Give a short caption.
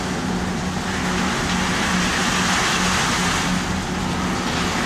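Popcorn caramelizer machine running hot.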